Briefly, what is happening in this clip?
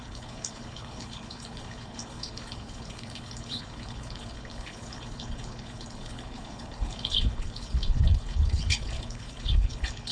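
Outdoor ambience: small birds, likely the feeding finches, give scattered short high chirps over a steady low rumble.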